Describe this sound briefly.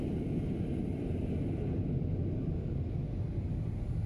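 Car wash air dryer blowers heard from inside the car: a loud, steady rush of air.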